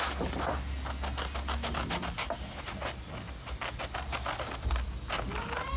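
Scissors snipping through a sheet of paper in a run of short, irregular clicks, with the paper rustling as a traced circle is cut out.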